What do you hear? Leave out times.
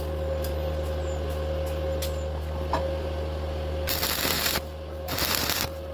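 Stick welding arc on thin square steel tube, using a 2.5 mm rod at 75 amps.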